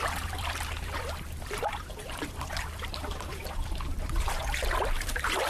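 Running water trickling and splashing, with a steady low hum underneath.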